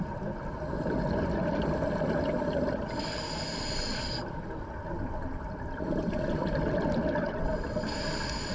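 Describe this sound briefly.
Scuba diver breathing through a regulator underwater.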